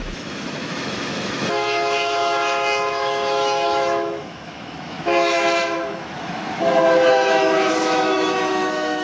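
Train horn sounding a steady chord in three blasts: a long one, a short one, then another long one.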